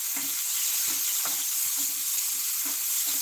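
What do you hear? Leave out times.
Onions and tomatoes sizzling in hot oil in a frying pan, cooking down until soft.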